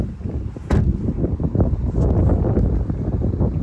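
A single sharp thump about a second in, the BMW 3 Series boot lid being shut, followed by wind buffeting the microphone with a low rumble.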